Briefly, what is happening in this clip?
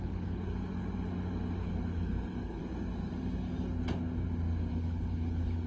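Diesel engine of heavy earthmoving machinery running steadily, its note rising and falling a little with load, with a few sharp metallic knocks scattered through it.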